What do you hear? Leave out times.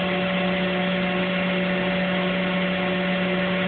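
Steady electrical hum with a low tone and evenly spaced higher overtones, unchanging throughout.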